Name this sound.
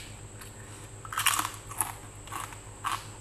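chewing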